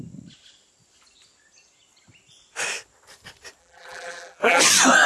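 A man's breathy exhalations and a loud strained grunt of effort near the end, with a few faint clicks, as he tugs a pouch free of a tree branch.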